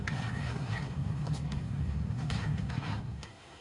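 Chicken pieces frying in a wok while a metal spoon stirs and scrapes them against the pan, over a steady low rumble. The sound falls away shortly before the end.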